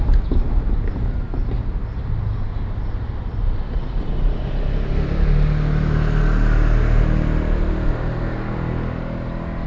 Xingnong Rd., Jiaoxi Township - Beside the railway crossing
Beside the railway crossing, A train traveling through, Very hot weather, Traffic Sound
Jiaoxi Township, Yilan County, Taiwan